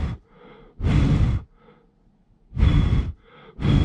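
A person blowing four short puffs of breath onto a Snap Circuits green fan blade, spinning it by hand before it is wired into the circuit.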